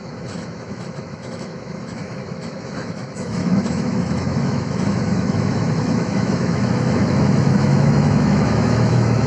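Interior of a Volvo 7000A articulated city bus under way: the diesel engine and running noise step up about three and a half seconds in as the bus accelerates, then hold a louder, steady drone.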